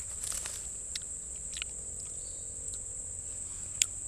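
Insects droning steadily in one high-pitched note, with a few faint clicks and taps, the sharpest about three and a half seconds in.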